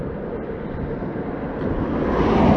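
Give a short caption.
Cars passing on the road bridge overhead.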